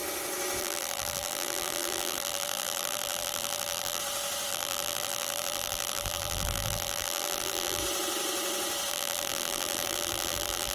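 Belt grinder running steadily, a constant motor whine over belt hiss, as a hardwood handle block is pressed to the belt at intervals to knock off its hard edges. It stops abruptly near the end.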